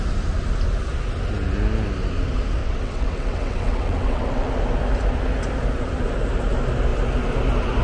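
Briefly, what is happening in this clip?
Steady road traffic on a wet city street: car and truck engines and tyres making a continuous low rumble.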